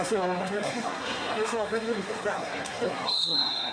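Voices around a wrestling mat in a busy gymnasium, then a single short, steady, high whistle blast near the end, most likely a referee's whistle.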